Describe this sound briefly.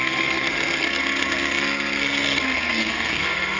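Vintage race car's engine at race pace, heard from its open cockpit. The revs climb steadily and fall off sharply several times as it works through gears and corners, over a constant rush of air and road noise.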